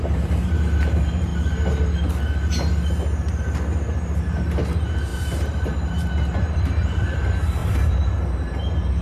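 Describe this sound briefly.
MBTA commuter rail train's coaches rolling slowly past, wheels squealing in thin, wavering high tones and clicking over the rail joints, over a steady low rumble.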